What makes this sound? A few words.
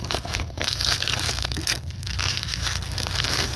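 wrapper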